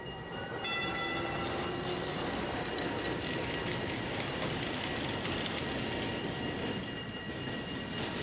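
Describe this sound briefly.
A museum tram passing over a level crossing.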